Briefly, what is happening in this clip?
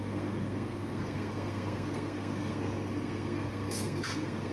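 Steady low mechanical hum of a running appliance.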